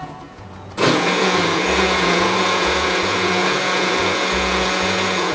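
Countertop blender switched on about a second in, running steadily on a thick liquid mixture with a steady motor hum under the whir, then winding down near the end.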